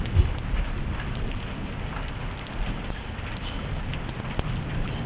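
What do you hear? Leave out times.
Steady thunderstorm rain with a low rumble underneath.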